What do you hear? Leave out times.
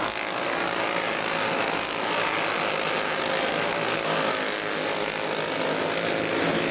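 Racing kart engines of the Briggs & Stratton Animal class running hard, several at once, with their pitch rising and falling over and over as karts pass and go through the turns.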